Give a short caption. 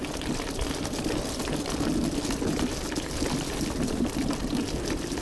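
iScooter iX5 electric scooter ridden over a gravel and dirt trail: the 800 W motor whines steadily, its pitch rising and falling a little with speed, over continuous tyre noise and small rattles and knocks from the rough surface.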